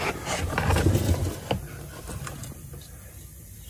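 Hands unplugging the electrical connector from the third-clutch pressure switch on a Honda Ridgeline's automatic transmission: rustling with a few small clicks and knocks, busiest in the first two seconds, then dying down to faint handling noise.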